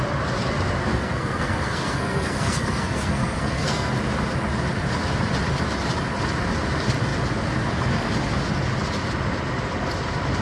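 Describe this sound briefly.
Steady road and engine noise of a moving car, heard from inside the cabin.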